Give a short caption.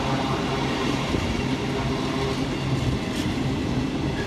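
Container freight train's flat wagons rolling past at speed: a steady rumble of wheels on rail with clickety-clack over the rail joints.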